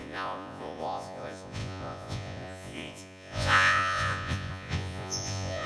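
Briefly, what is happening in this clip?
Volleyballs being set and bouncing on a hardwood gym floor, with scattered knocks and short high squeaks from athletic shoes on the court, among overlapping voices in a large gymnasium.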